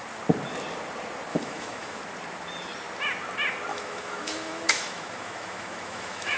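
A bird's short harsh calls, a few in quick succession about halfway through and again near the end. There are two dull thumps about a second apart near the start and a couple of sharp clicks around the middle.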